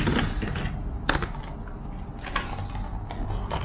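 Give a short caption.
A clear plastic clamshell food container being handled and its lid pried off: a run of sharp, irregular plastic clicks and crackles with short pauses.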